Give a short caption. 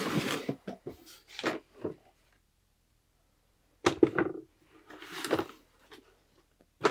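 Handling noise: two short rustling swishes and scattered light clicks and knocks.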